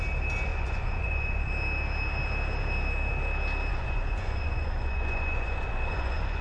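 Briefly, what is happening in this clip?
Caterpillar D8H crawler bulldozer moving under its own power.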